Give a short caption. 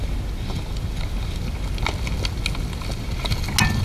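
Griffon vultures at a carcass close to the microphone: mostly faint.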